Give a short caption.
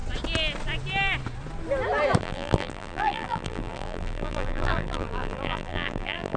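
Children's voices shouting and calling out in short, high-pitched cries across a football pitch during play, with a couple of sharp thuds of the ball being kicked.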